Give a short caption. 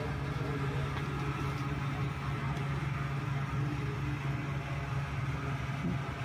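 Yamaha Lander 250's single-cylinder engine idling with a steady, even hum.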